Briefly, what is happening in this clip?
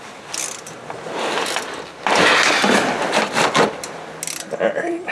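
Irregular clicks, rubbing and scraping of hand tools worked under a car while the transmission drain plug is loosened.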